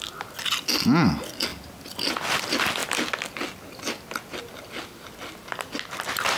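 Crunchy protein chips, thin and cracker-like, being bitten and chewed close to the mouth: a run of crisp crunches, with a short vocal sound about a second in and the sharpest crunch near the end.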